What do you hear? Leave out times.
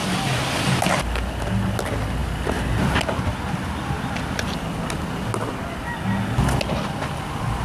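Outdoor sound of infield baseball practice.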